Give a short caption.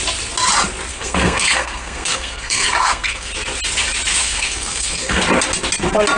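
Metal spatula stirring and scraping in a wok, with sharp knocks of metal on the pan scattered throughout, over a steady sizzle of bitter gourd sautéing in oil.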